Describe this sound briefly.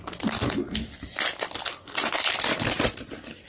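Foil Yu-Gi-Oh! booster pack wrapper being crinkled and torn open.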